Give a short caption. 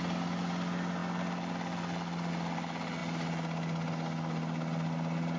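Robinson R22 helicopter running on the ground, its piston engine and turning rotor making a steady hum.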